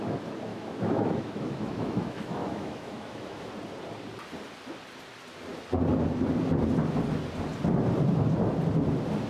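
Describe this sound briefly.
Thunder rumbling almost without pause.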